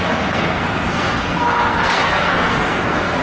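Ice hockey play on a rink: steady arena and ice noise with one sharp knock about two seconds in.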